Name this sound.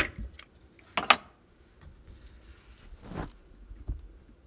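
metal clinks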